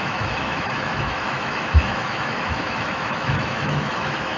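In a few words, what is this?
microphone noise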